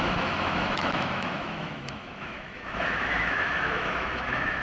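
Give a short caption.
Fire truck engine running as the truck moves off down the street.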